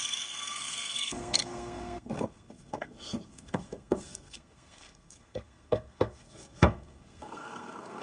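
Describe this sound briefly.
A string of short workshop tool clips.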